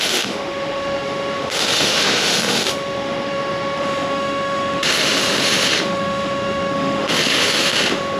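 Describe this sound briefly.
A series of short arc-welding tacks on square steel tube.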